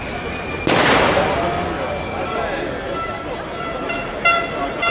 Cr Victor Hugo, Saint-Étienne, France - St-Etienne (42000)
St-Etienne (42000)
Manifestation des "Gilets Jaunes"
France métropolitaine, France, December 2018